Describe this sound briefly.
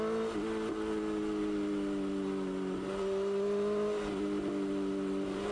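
BMW S1000XR's inline-four engine running under way.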